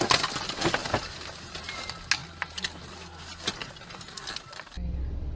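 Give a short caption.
Car collision heard from inside the camera car.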